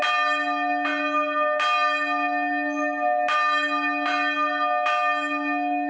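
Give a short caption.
Several church bells ringing together, heard close up inside the belfry.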